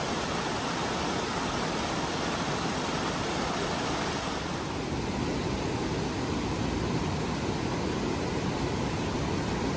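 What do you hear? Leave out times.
Frying Pan Creek, a fast mountain creek, rushing over rocks in a loud, steady white-water rush.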